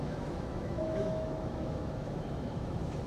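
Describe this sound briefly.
Steady low rumble and hum of a Hanshin 5500 series electric train's on-board equipment while the train stands still, with a short faint steady tone now and then.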